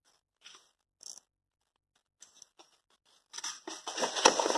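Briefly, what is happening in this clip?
A paper page of a notebook being turned: a few faint rustles.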